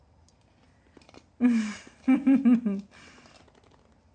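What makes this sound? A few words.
puppies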